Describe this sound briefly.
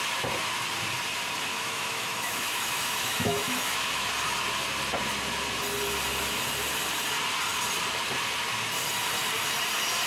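Large sawmill band saw ripping a log lengthwise into boards: a steady, loud, high hiss of the blade cutting through the wood, rising and falling as the log is pushed through.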